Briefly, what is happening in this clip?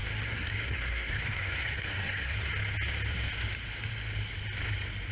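Racing kart engine heard onboard at race speed.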